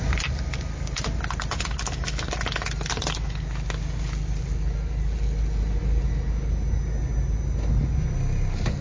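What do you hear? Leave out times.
A car engine running with a steady low rumble as the car's tyre rolls over and crushes plastic toys and objects.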